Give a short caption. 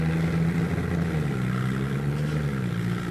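Swaraj 963 FE tractor's diesel engine revving hard under heavy throttle as it drives a stunt.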